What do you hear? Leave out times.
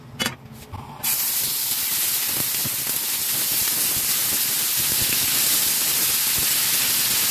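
Chicken cutlets sizzling in hot oil in a cast-iron skillet.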